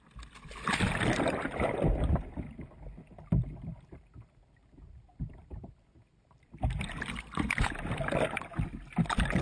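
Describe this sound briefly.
Water splashing and sloshing around a small whitewater playboat kayak as the paddler takes paddle strokes and rolls, coming in irregular loud surges. In places the sound turns muffled, with the highs gone, as the bow-mounted camera goes under water.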